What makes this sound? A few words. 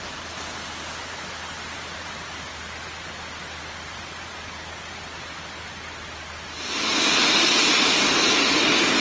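helicopter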